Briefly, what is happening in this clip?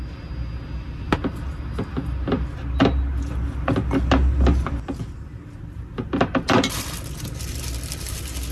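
Kitchen handling sounds: a run of light clicks and knocks, with a few stretches of hissing noise and a low hum underneath.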